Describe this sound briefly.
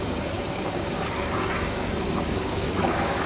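Steady chorus of insects chirring.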